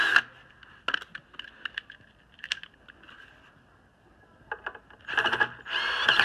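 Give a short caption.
Ryobi 18V ONE+ cordless drill driving screws into a wooden gate frame.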